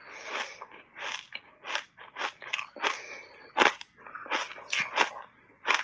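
Close-up crunching and chewing of shaved ice dusted with matcha and milk powder: a rapid series of crisp crunches, about two a second, the loudest about four seconds in.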